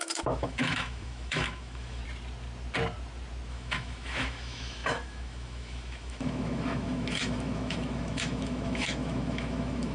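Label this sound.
kitchen knife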